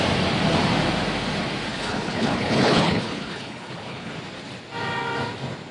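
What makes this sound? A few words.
whiteboard eraser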